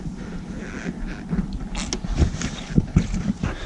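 Rustling and handling noises with two sharp knocks about three seconds in, as a live burbot is laid and held on a fish measuring board on the carpeted floor of a boat.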